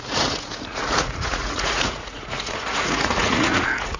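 Plastic bag crinkling and rustling in irregular bursts as a manual transmission case resting on it is handled.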